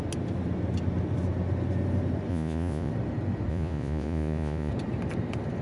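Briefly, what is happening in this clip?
Steady low rumble of a car's engine and tyres heard from inside the cabin while cruising at highway speed.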